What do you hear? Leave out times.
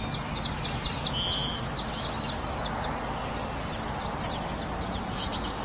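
Outdoor ambience.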